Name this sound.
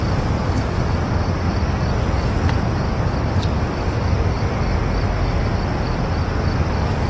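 lamp hum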